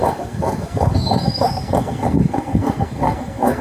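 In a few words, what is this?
scissors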